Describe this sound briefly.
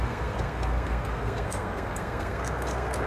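Light, scattered clicks and taps of wooden chopsticks against a metal spoon and a wooden board as raw fish slices are picked up, over a steady background hiss and low hum.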